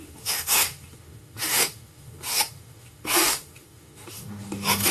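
Vegetable peeler scraping the skin off a mango in short strokes, about one a second.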